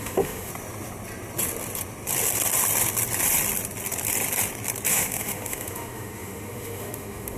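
Crackling, rustling noise in several bursts over a steady low hum, after a single sharp click.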